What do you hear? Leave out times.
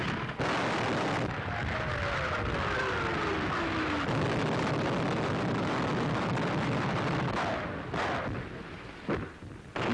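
Tank gun and artillery fire: a dense, continuous run of booms and rumbling.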